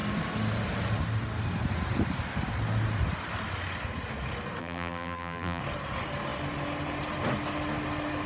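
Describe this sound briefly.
Tyre noise from cars passing on a wet road.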